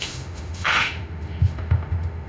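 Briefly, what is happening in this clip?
Metal Cricut weeding hook picking at cut vinyl on its paper backing, making scattered light clicks and taps.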